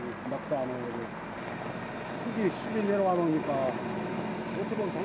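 A man speaking Korean in short phrases over a steady background hiss of outdoor noise.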